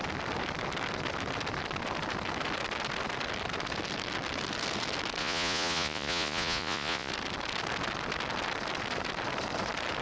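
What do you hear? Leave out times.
O.S. AX155 glow engine of a model airplane being started.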